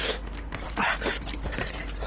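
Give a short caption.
Two people eating rice and beef curry with bamboo shoot by hand: wet chewing and lip-smacking, with fingers squishing through the curried rice. The sounds come in short, irregular clusters of clicks and smacks.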